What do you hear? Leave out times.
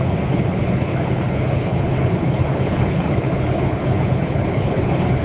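Steady road and engine drone heard from inside a truck cab driving on a wet highway, with tyre noise.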